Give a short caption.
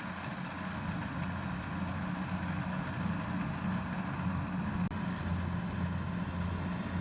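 Kubota rice combine harvester running steadily as it cuts rice: an even, pulsing diesel engine drone with machinery noise from the cutting and threshing works over it.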